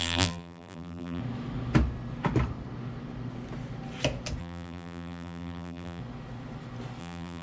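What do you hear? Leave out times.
Hands working inside an ice machine: scattered knocks and clicks of tools and metal parts.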